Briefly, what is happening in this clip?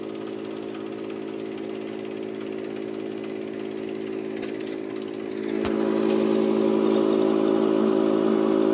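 Super 8 film projector running with a steady motor whir and hum.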